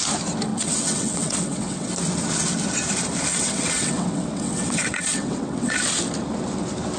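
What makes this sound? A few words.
grass rustling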